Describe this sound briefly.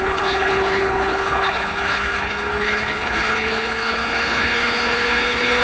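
Engine of a Boomerang radio-controlled model plane running steadily in flight.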